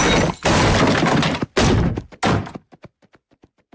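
A horse kicking apart wooden furniture: four loud, splintering crashes in quick succession, then small pieces clattering down and dying away over the last second or so.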